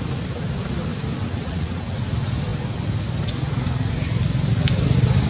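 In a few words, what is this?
insect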